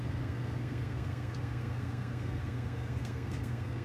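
Pot of broth at a rolling boil on a gas stove, with a steady low hum and rumble.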